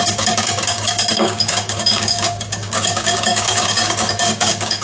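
Wire whisk beating a thick mayonnaise-based sauce in a glass bowl: a fast, irregular run of clicks and scrapes as the wires strike the glass, stopping near the end.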